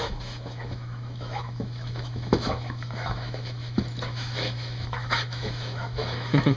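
Two golden retrievers nosing and tugging at cargo shorts to get at a Velcroed tennis ball: scattered scuffling, sniffing and fabric noises over a steady low hum. A short pulsing dog vocal sound comes about six and a half seconds in.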